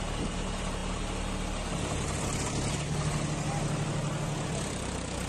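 An engine idling steadily, a tractor-style engine sound with a low, even hum under a steady hiss.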